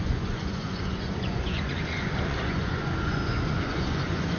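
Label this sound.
engine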